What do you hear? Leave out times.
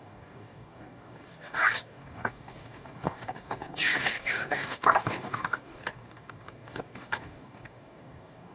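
Pages of a glossy album photobook being handled and turned: faint paper rustles and flicks.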